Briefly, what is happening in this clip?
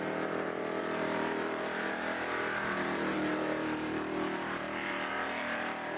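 Supercharged big-block V8, a Pro Stock 460 with an 8-71 blower, held at high revs with wavering pitch during a burnout.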